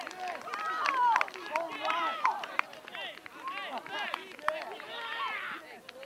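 Several people shouting and cheering excitedly at once after a goal, in overlapping short calls with a few sharp claps, loudest at the start and dying down.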